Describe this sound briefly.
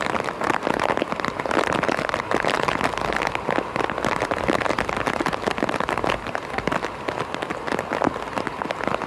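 Rain pattering on a surface close to the microphone: a dense, steady spatter of drops.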